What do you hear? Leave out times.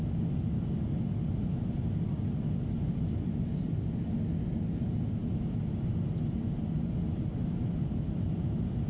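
Steady cabin noise of a jet airliner in flight: a deep, even rumble that does not change.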